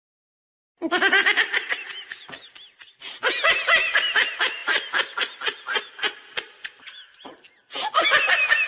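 A person laughing hard and high-pitched, in quick repeated bursts of about four a second. The laughter starts about half a second in, stops briefly near the end, then starts again.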